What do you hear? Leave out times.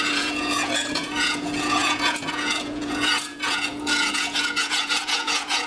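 Rapid, continuous stirring of a milk mixture in a metal saucepan on the stove, the utensil scraping round the pan. The mixture is stirred constantly while it heats and thickens.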